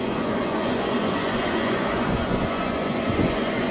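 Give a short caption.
Jet aircraft engine noise: a constant rush with a steady high-pitched whine over it, swelling a few times.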